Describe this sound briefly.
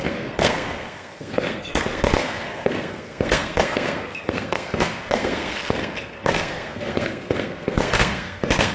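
Consumer firework battery (cake) firing shot after shot.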